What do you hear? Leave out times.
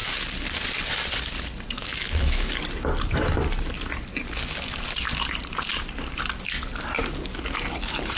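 Disposable plastic glove crinkling as a hand tears apart sauced fried chicken (yangnyeom chicken), with crunching and chewing close to the microphone: many small scattered clicks and rustles.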